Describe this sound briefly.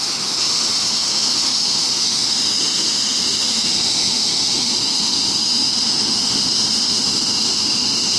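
Power tiller engine running steadily under load while its front-mounted reaper cuts standing paddy, a continuous mechanical drone with a steady high hiss over it.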